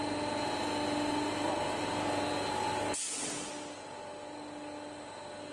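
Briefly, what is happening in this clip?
Machinery of a PUR-glue honeycomb door panel laminating line running.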